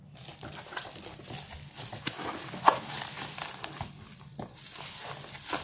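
Bubble wrap crinkling and crackling as a wrapped set-top box is handled and lifted out of its cardboard box, starting about half a second in, with one sharper crack near the middle.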